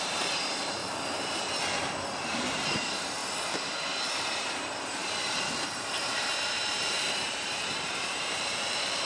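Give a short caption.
Radio-controlled model helicopter hovering low over the ground and turning slowly in place.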